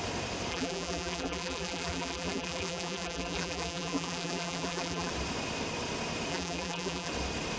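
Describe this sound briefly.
Engine-driven portable sawmill running steadily while cutting a coconut log, a continuous sawing whine.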